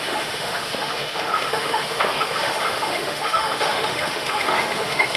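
Carrera e-bike rolling down a rough gravel woodland path: a steady hiss of tyres on grit with many small ticks and rattles.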